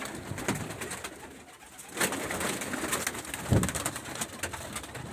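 Domestic racing pigeons cooing in their loft, with a low coo about three and a half seconds in, amid clicks and rustling from the birds moving about.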